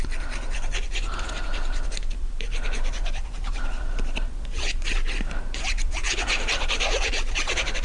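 Fine-tip liquid glue bottle scratching and crackling as its nozzle is drawn along the edge of a cardstock piece, in short strokes that grow louder in the second half.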